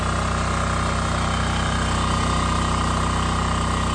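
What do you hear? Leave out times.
Yanmar L100V single-cylinder air-cooled diesel driving a military 28-volt DC generator set, just after starting.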